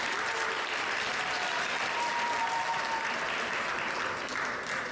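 Audience clapping steadily in a school gymnasium.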